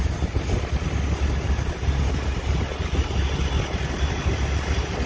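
Truck engine idling, a steady low rumble.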